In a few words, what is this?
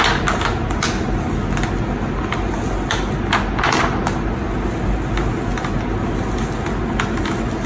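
plastic sheet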